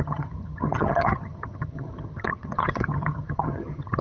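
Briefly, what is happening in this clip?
Underwater water noise around an entangled sperm whale: gurgling and bubbling with many scattered clicks and crackles and several louder bursts of rushing bubbles.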